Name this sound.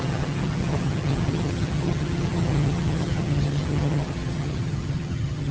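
thunderstorm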